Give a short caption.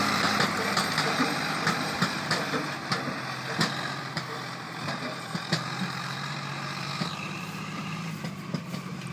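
Zetor 5011's three-cylinder diesel engine running under load as the tractor pulls a trailer full of firewood away, steadily fading with distance. Frequent sharp knocks sound over the engine.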